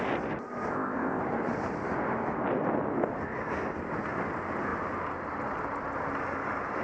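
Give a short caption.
Wind buffeting the microphone of a moving onboard camera, a rough steady rush with street traffic underneath.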